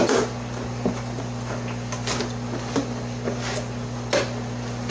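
Plastic food-storage containers knocked and shifted about in a steel tub: a pair of loud knocks at the start, then scattered lighter clicks, over a steady low hum.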